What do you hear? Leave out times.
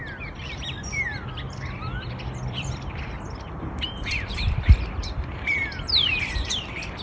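A flock of starlings perched in a tree, chattering with many overlapping whistles, chirps and sliding calls, over a low background rumble.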